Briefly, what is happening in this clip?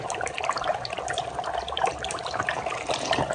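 Dry ice bubbling in water inside a plastic gym bottle: a faint, irregular patter of small pops and gurgles.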